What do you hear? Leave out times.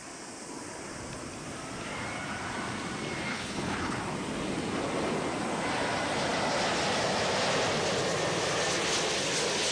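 Airbus A380's four Rolls-Royce Trent 900 turbofan engines on final approach, passing low and close.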